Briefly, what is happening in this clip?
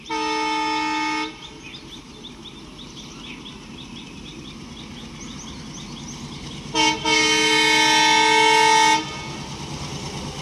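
Diesel locomotive air horn from an approaching ALCO WDM-3D.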